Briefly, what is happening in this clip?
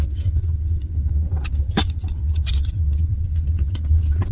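Thin aluminium soda-can pieces being handled, trimmed with scissors and pressed together: scattered sharp clicks and crinkles of the metal over a steady low hum.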